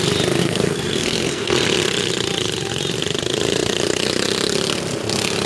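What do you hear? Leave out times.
Several racing ride-on lawn mowers' engines running together as they race, a steady overlapping engine sound.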